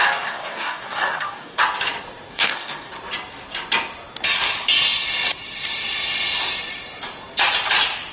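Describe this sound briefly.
Canvas stretching equipment at work: a string of sharp clacks and knocks.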